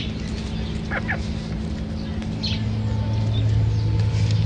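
Backyard chickens feeding, giving a few short soft calls and clucks, over a steady low hum.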